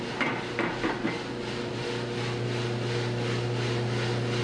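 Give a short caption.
Drum coffee roaster running mid-roast: a steady motor and fan hum, with beans tumbling and rattling in the rotating drum.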